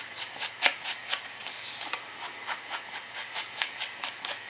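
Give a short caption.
Hands handling and rubbing scrapbook paper.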